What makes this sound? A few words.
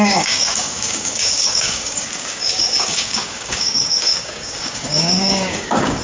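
livestock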